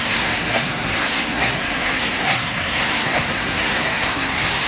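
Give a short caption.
Wire mesh welding machine running, with steady mechanical clattering as line wires feed off the coils into it.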